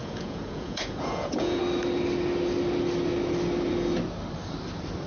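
A motorcycle's ignition switched on: a sharp click, then the fuel pump priming with a steady electric hum for about two and a half seconds before it stops. This is a 2008 Yamaha FZ1 before starting.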